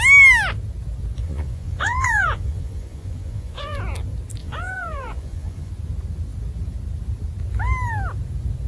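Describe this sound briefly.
Nine-day-old Bengal kittens mewing.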